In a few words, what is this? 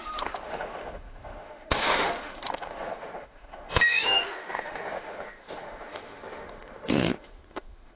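revolver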